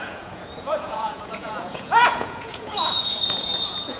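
Football players shouting on the pitch, with a loud call a little after two seconds. About three seconds in, a referee's whistle blows one steady, high blast about a second long, stopping play as a player goes down.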